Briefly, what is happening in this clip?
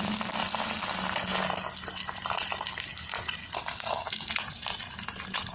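Eggs frying in a black pan over an open fire: a steady sizzle with many small crackling pops.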